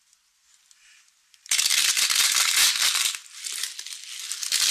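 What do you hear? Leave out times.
Thin slices of dry soap being crushed between the hands.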